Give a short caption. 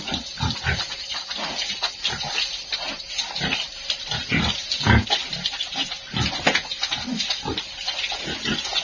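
Pigs grunting over and over.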